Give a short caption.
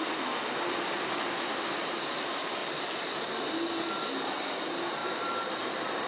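Shinkansen bullet train rolling slowly along the platform, a steady rumble and hiss of wheels and motors with a few brief pitched tones.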